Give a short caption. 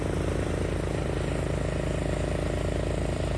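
Cub Cadet 760 ES 33-inch walk-behind mower's engine running steadily while cutting grass, growing fainter as the mower moves away.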